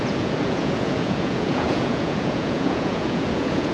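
Steady rush of flowing river water, an even hiss with nothing standing out.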